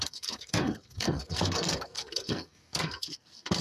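A freshly caught gafftopsail catfish flopping on a boat's plywood floor: irregular wet slaps and thumps, several a second, with a short pause near the end.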